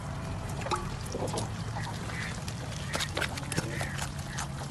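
Farmyard fowl calling in short bursts in the background, with light clicks of a steel ladle against a metal platter as broth is spooned over the bread.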